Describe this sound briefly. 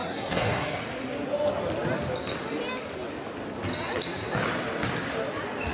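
Indoor football match in an echoing sports hall: the ball being kicked and bouncing off the floor several times, sports shoes squeaking on the hall floor, and indistinct shouts from players and chatter from spectators throughout.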